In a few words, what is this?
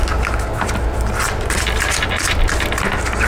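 playing cards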